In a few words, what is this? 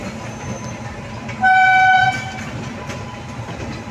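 train horn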